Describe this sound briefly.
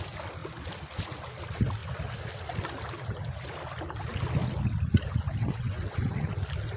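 Small waves lapping at the shore, with wind rumbling on the microphone.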